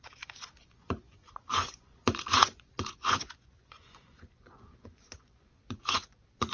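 Tape runner laying adhesive on the back of a small paper label: a string of short strokes at uneven intervals, each pass of the runner over the paper.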